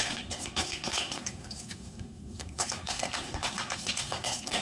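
A deck of oracle cards being shuffled by hand: quick dry clicks of card edges slapping together, in two bouts with a short pause about two seconds in.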